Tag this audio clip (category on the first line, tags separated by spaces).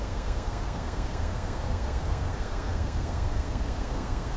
Soundscapes > Nature
alice-holt-forest field-recording meadow natural-soundscape nature phenological-recording raspberry-pi soundscape